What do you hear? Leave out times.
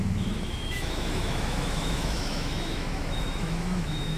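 Road traffic noise with a vehicle engine running steadily.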